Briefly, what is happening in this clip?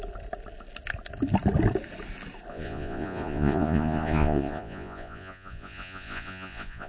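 Scuba diver's breathing heard underwater through the regulator.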